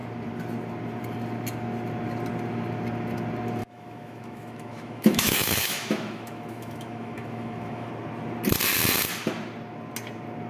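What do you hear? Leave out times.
MIG welder laying a series of short tack welds on thin carbon-steel duct sheet.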